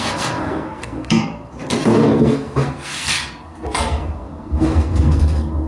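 Lift car and its sliding doors clunking and rattling in a series of knocks and short sliding noises, the loudest about two seconds in, with a low hum setting in near the end.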